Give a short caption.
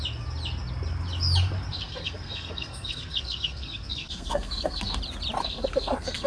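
Chicks peeping rapidly and hens clucking, in several short stretches that cut in and out abruptly. A steady low hum runs under the loudest stretch.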